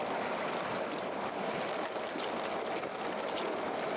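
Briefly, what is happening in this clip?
Water splashing into a cooler packed with loose ice, a steady rush of water with many small clicks and splashes.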